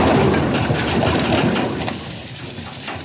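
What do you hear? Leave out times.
Wire cage and wooden truck bed rattling and clattering as a troop of monkeys scrambles out of the opened trap.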